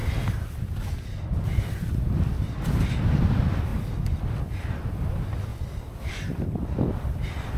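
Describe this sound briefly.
Wind buffeting an action camera's microphone during a downhill ski run, a loud low rumble that swells and eases, with skis scraping through tracked-up snow on the turns.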